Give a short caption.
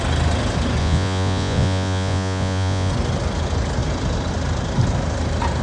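Busy city street ambience: road traffic running steadily with a low engine rumble, and people's voices nearby.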